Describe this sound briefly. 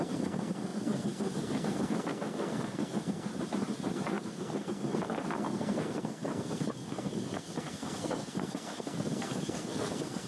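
Steam locomotive running, heard from on board beside the boiler: dense irregular clatter and rattle with wind on the microphone.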